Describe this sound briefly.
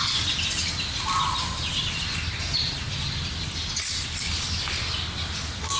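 Chickens calling.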